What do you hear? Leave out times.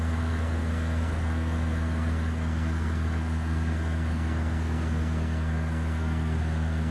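Cessna 152's four-cylinder Lycoming O-235 engine and propeller droning steadily in flight, heard from inside the cockpit as a constant low hum with steady overtones.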